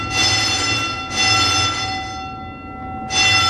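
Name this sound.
fire alarm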